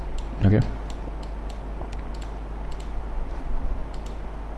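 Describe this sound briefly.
Light computer mouse clicks, irregular and scattered, about a dozen.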